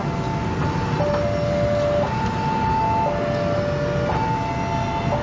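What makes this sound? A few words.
crossing alarm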